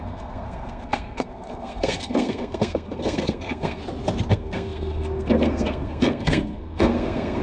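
Irregular clicks, knocks and brief rattles of small parts being handled, as a fuse is fetched and fitted into the car's fuse box, over a steady low hum.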